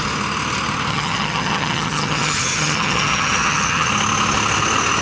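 Heavy truck's diesel engine idling steadily, with a faint high whine over it in the second half.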